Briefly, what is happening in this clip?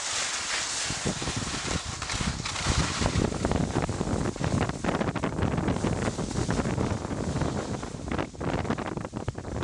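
Wind buffeting the microphone of a skier moving downhill, with the hiss of skis sliding over packed snow.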